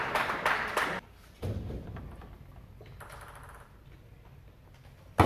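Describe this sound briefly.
Table tennis ball clicking: quick bounces while the server gets ready, a quiet stretch.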